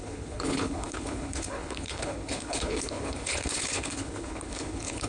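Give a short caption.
Hard plastic gashapon capsule and its paper insert being handled: scattered light plastic clicks and paper rustles.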